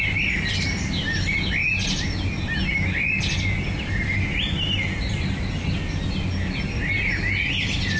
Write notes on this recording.
Early Morning singing Birds on a camping ground in Lazise, Italy.